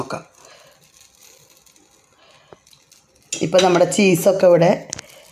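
A woman speaking, with a quiet gap in the middle that holds only faint handling noise and one small click.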